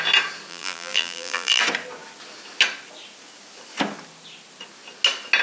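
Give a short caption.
Steel tools and gearbox parts clinking and scraping together inside the open cast-iron gearbox case of a U-445 tractor.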